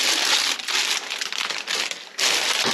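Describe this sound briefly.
Cellophane bouquet wrappers crinkling and rustling in repeated bursts as flower bouquets are handled and pulled out of a plastic wheelie bin.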